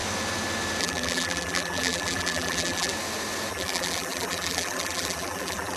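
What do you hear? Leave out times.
Palm oil mill machinery running with a constant drone and steady hum.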